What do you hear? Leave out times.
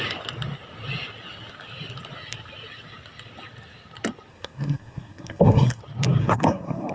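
Fishing reel (KastKing Royale Legend II) being wound to retrieve a small lure, a soft repeating winding noise over the sea's wash.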